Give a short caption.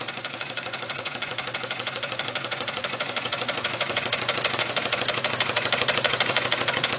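1904 Märklin compound live-steam toy traction engine running: a rapid, even ticking beat from its small cylinders and rocking valve gear, with a hiss of steam.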